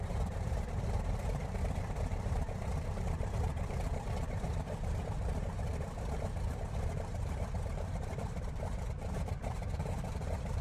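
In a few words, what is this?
radial engine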